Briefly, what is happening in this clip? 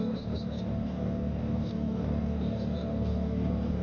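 A boat engine running at a steady low drone, over a constant wash of water noise, with short high bird chirps now and then.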